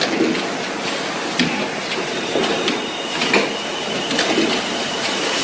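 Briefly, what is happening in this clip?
Automatic rotary blister sealing machine running: a steady mechanical clatter broken by frequent sharp clanks as the indexing table and sealing presses cycle. A high whine comes and goes several times.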